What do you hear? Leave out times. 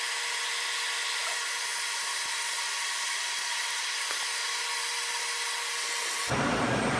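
Steady machine hiss with a faint hum from a CNC machine running with a drag knife.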